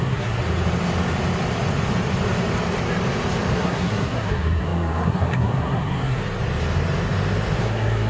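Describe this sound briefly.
Riding in a vehicle through dense city traffic: a steady low rumble of engine and road noise.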